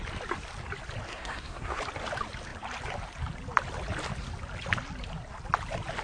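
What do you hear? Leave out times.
Kayak paddling: paddle blades dipping and splashing irregularly in the water, with a low wind rumble on the microphone.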